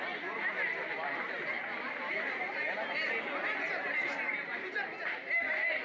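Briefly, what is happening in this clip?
Crowd chatter: many voices talking over one another at once, steady throughout.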